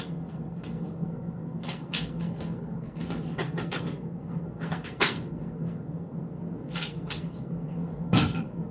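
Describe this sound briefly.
Irregular clicks, clacks and knocks of camera support gear being handled and mounted: a slider and fluid video head set onto a tripod, quick-release clamps snapping and locking into place. A few denser runs of clacks stand out.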